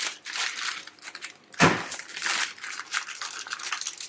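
Spaghetti packet being torn open and crinkled by hand: a run of crackles and rips, the loudest about two seconds in.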